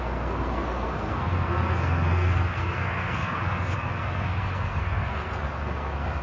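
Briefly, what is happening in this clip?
A vehicle's engine rumbling steadily with a rushing noise.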